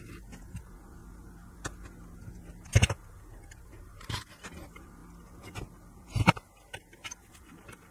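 A few short, sharp clicks and taps of small tools and parts being handled while soldering components onto a circuit board, over a quiet background; the loudest click comes about a third of the way in, another about three-quarters through.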